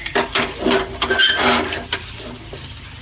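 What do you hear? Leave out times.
Metal mesh skimmer knocking and clinking against a stainless steel pot as fried grated carrot is scooped out of the oil.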